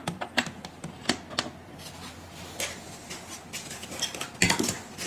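Small clicks, knocks and rustles of handle cables and their round metal multi-pin plugs being handled and pushed into sockets on the back of a cavitation beauty machine. A louder clatter comes at the start and again about four and a half seconds in.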